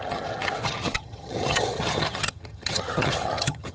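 Cliq folding camp chair being pulled out and opened by hand: fabric rustling, with several sharp clicks and knocks from its frame.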